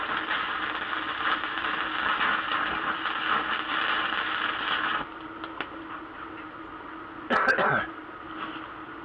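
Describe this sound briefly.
Electric arc welding on steel.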